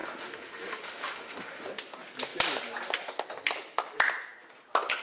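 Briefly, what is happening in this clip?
Men's voices chattering.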